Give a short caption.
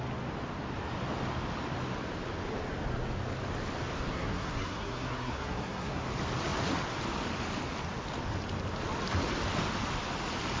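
Low surf breaking and washing up a sandy beach.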